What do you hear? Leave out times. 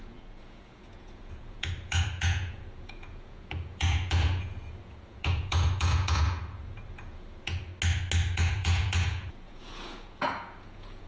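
Hammer striking steel at a truck's rear differential, in quick runs of three to six blows with a short metallic ring after each, about twenty blows in all.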